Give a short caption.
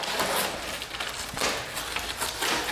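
Styrofoam packing panels scraping, rubbing and knocking as they are pulled by hand off a fridge-freezer.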